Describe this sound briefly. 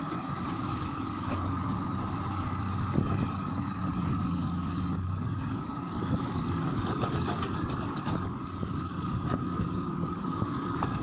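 Doosan crawler excavator's diesel engine running under load as it digs, with a steady high whine over the engine. Scattered knocks and scrapes come from the bucket working through soil and rock.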